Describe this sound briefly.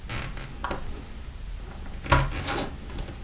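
Knife blade cutting and scraping along self-adhesive aluminium foil tape wrapped round a lure weight.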